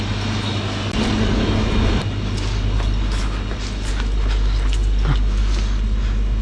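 Steady low electrical hum, typical of a shop's freezers and drink coolers running, with a few faint clicks and footsteps over it.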